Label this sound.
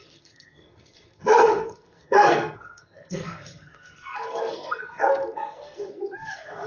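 dog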